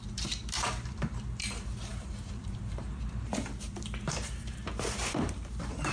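Hands and tools handling the truck's front radiator support, with a few short knocks and rustles, then near the end a couple of brief squirts from a spray bottle of cleaner. A steady low hum runs underneath.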